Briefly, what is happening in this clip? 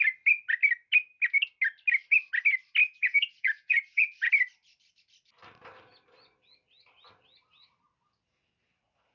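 Yellow-vented bulbul singing.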